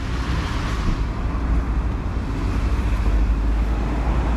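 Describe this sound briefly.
A vehicle passing on a rain-wet street.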